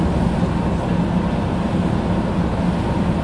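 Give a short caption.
Steady hum of a Mercedes-Benz Citaro city bus's engine, heard from inside the passenger cabin, with rain and windscreen wipers faintly behind it.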